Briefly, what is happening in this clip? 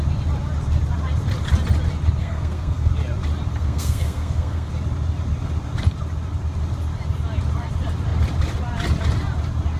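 Diesel engine of a 2006 IC CE300 school bus, an International DT466E, running steadily at cruising speed, heard from inside the bus, with a low even drone and occasional sharp clicks.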